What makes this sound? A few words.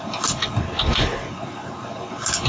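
computer keyboard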